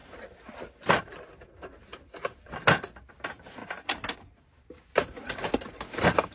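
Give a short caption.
Irregular clicks, knocks and rustling of objects being handled and set down, some strokes sharp and close.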